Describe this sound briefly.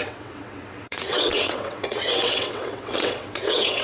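A flat metal spatula stirs and scrapes raw peanuts around a dry aluminium kadai, the nuts rattling against the pan. The stirring comes in bursts, with a lull holding a few single clicks.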